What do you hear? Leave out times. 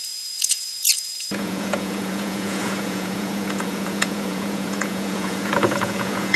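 Small scattered clicks and ticks of thin wire and a soldering iron being handled during soldering, over a thin steady high tone.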